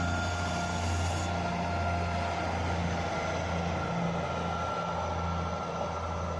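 Diesel engines of a Northern Class 158 diesel multiple unit running at the platform: a steady low drone that pulses gently, with a thin steady high tone above it.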